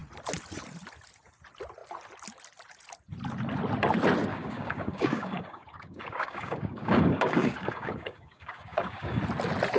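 Lake water lapping and sloshing close to the microphone, with some wind buffeting it; faint at first, then louder and choppier from about two and a half seconds in.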